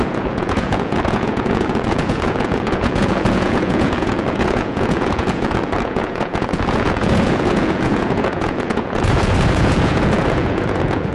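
Fireworks display at full barrage: a dense, unbroken stream of rapid pops and crackle from bursting shells, with a heavier run of low booms about nine seconds in, then beginning to ease off near the end.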